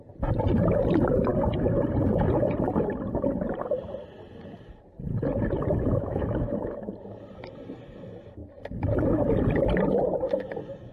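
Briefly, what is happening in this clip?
Scuba diver breathing through a regulator, heard underwater.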